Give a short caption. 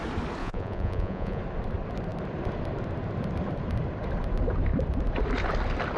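Wind buffeting the microphone over river water.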